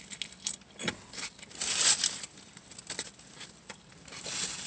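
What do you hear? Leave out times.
Close-up eating sounds: chewing a flatbread sandwich, with the paper wrapper crinkling and rustling in irregular spells.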